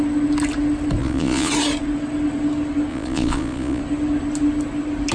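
A metal ladle stirring in a stainless steel pot of boiling meatballs, knocking and scraping against the pot several times as separate clinks, with a brief scrape about one and a half seconds in. A steady low hum runs underneath.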